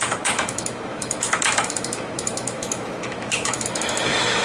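Computer keyboard keys and mouse buttons clicking irregularly. About three and a half seconds in comes a denser run of rapid clicks, like a mouse wheel being scrolled to zoom the drawing.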